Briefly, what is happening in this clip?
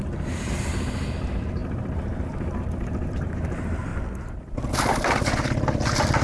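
A steady low hum.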